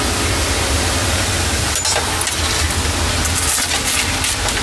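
Road traffic: a steady low engine rumble from passing vehicles, with scattered clicks and clatter from about two seconds in.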